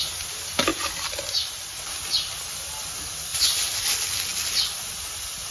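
Metal spoons clinking and scraping against a black iron wok of frying garlic oil, with one sharp clink about half a second in and more scraping from about three and a half seconds in as chili flakes are stirred in. A short high chirp recurs about once a second.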